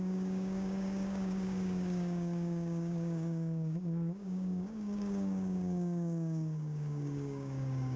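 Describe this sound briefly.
Super FJ race car engine running hard at high revs, its pitch drifting slowly up and down.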